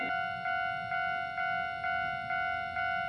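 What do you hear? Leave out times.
Japanese level-crossing warning bell ringing in a steady rhythm as an Ichibata Electric Railway electric train approaches.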